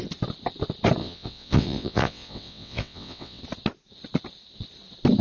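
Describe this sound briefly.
Irregular clicks, taps and knocks of a screwdriver working the brass bolts on an old hand saw's wooden handle, with the saw and tools shifting on the board.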